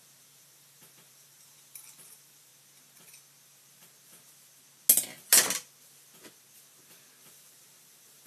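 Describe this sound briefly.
Pair of scissors clattering onto a hard surface.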